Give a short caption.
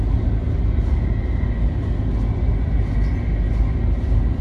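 Steady low rumble of the car carrier's engines and machinery.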